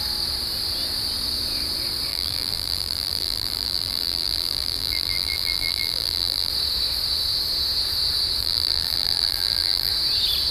Zhonggua Rd., 桃米里, Puli Township, Taiwan - In the morning
Bird calls, Chicken sounds, Cicadas cry
Nantou County, Taiwan, 3 September 2015